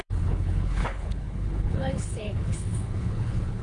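Bus interior: a steady low engine and road rumble while riding, with a brief cut to silence about a quarter second in.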